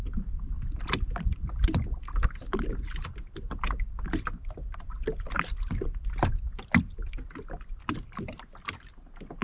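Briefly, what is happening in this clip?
Small waves lapping and slapping against the hull of a drifting Sea-Doo jet ski, in many short, irregular splashes over a steady low rumble.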